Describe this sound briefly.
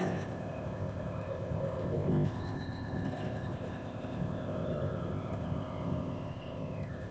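MAN Lion's City G CNG articulated bus running: its MAN E 2866 gas engine and Voith 864.4 automatic gearbox are heard together as a steady drone.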